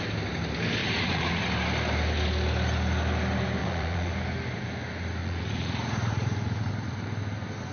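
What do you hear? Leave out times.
Motor vehicle engine running with road noise while riding along. Its pitch dips and rises early.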